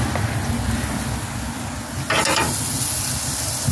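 Metal tongs clattering briefly against a gas grill's grate as a thick pork chop is laid down, about two seconds in, over a low steady rumble.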